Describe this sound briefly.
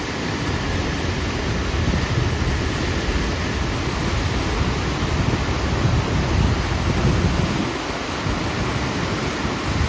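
The Upper Tahquamenon Falls, a broad curtain of tannin-brown river water plunging over a rock ledge into its pool, making a loud, steady rush of falling water.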